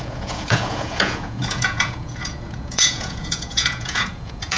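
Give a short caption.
Art supplies being handled at a desk: a series of sharp clicks and taps of small hard objects.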